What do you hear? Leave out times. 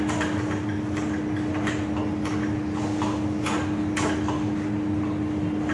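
Marker pen writing on a whiteboard.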